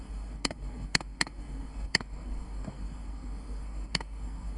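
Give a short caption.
Computer mouse button clicking.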